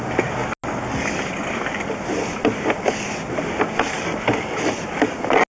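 Scattered sharp clicks and knocks over a steady faint hiss as a sewer inspection camera's push cable is pulled back through the pipe, the loudest knocks coming near the end. The sound cuts out briefly twice.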